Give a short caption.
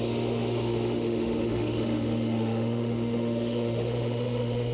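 Heavy diesel engine of a Hino hauling dump truck running steadily and hard.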